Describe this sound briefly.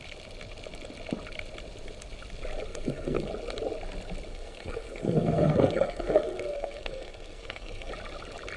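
Underwater sound picked up by a submerged camera: a steady muffled wash of moving water.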